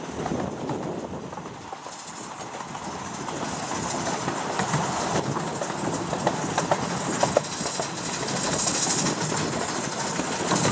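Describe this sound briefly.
A 7¼-inch gauge miniature steam train running, heard from an open carriage.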